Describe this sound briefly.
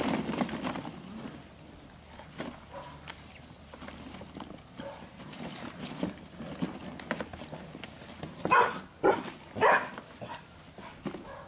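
Vizsla puppies rummaging through a kiddie pool of hollow plastic play balls, with a stretch of dense clattering early on and scattered knocks after.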